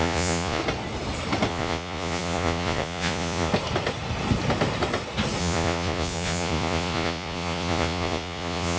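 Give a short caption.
A JR Freight EF210 'Momotaro' electric locomotive hauling a long train of container wagons passes without stopping, its wheels clattering steadily over the rail joints.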